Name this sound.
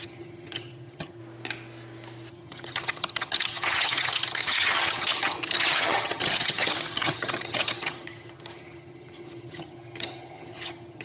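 foil wrapper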